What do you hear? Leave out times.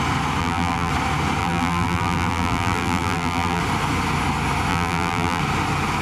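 Shantui crawler bulldozer's diesel engine running steadily as the dozer pushes soil with its blade.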